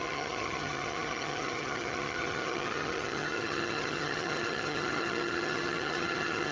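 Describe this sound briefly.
KitchenAid stand mixer running steadily with its flat beater, mixing butter, brown sugar and egg into a thick cookie dough.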